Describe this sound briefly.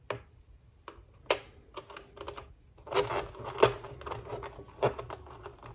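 Small plastic figure parts being handled and set into a clear plastic blister tray.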